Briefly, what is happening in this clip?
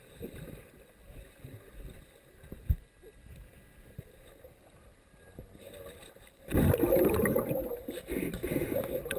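Churning water heard underwater, with low rumbling and scattered knocks.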